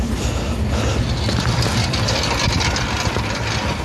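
A steady low engine rumble, like a motor idling, with a single sharp knock about two and a half seconds in.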